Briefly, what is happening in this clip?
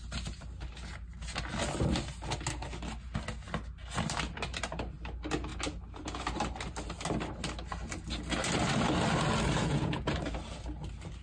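Small objects being handled at close range: irregular rustling and scraping with a few sharp taps or clicks.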